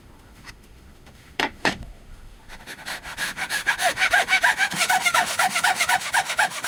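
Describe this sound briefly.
Handsaw cutting through hardwood in rapid back-and-forth strokes.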